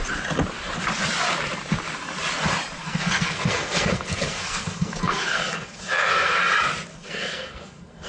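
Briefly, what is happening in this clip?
A climber's breathing, with irregular scrapes and knocks of boots and hands on rock while downclimbing a rocky ridge.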